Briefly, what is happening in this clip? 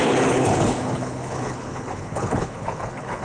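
Ohmi Railway electric train passing close by.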